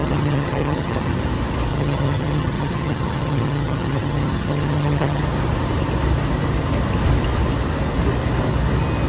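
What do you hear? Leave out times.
Dexter T900 commercial front-load washer running its wash cycle: the drum motor hums steadily while wet laundry tumbles and water sloshes in the drum.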